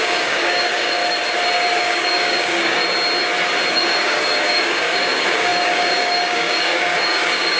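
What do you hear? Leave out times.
Shark cordless stick vacuum running steadily on a hardwood floor: a steady rush of air with a high thin whine and a lower hum that wavers slightly.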